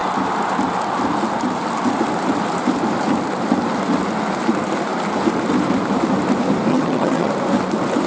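Stadium crowd making a steady, dense din of clapping and noise as a penalty is awarded and the ball is set on the spot.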